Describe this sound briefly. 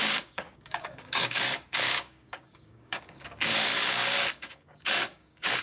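Cordless drill-driver driving screws into wood in short stop-start bursts.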